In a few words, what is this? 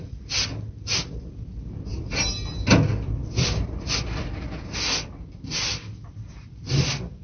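hand tool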